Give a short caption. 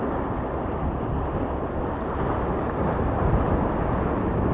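Small sea waves washing and splashing against the rocks of a breakwater, with wind buffeting the microphone, as a steady rushing noise.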